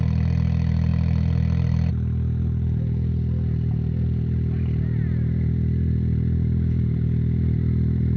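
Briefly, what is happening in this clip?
A vehicle engine idling steadily, a low even note that holds without revving.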